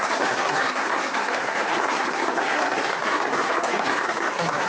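An audience applauding steadily, a dense clatter of many hands clapping.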